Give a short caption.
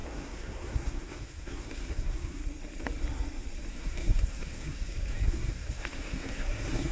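Hardtail mountain bike rolling fast down a dirt and gravel trail: tyre roar and bike rattle under steady wind rush on the camera's microphone, with a few sharp knocks from bumps.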